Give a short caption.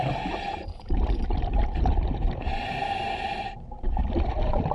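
Diver breathing on scuba through the demand regulator of an EXO-26 full-face mask.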